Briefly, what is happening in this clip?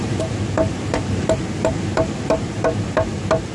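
Sharp strikes of a hand tool on wood: two separate knocks.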